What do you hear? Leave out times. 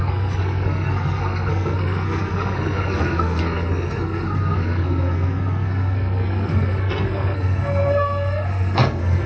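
Caterpillar 320CL excavator's six-cylinder diesel engine running steadily with a deep hum as the machine swings its boom and house and turns on its tracks.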